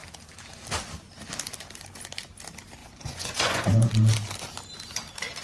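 Plastic packaging crinkling and rustling as it is opened by hand. A brief low voice murmur comes about three and a half seconds in.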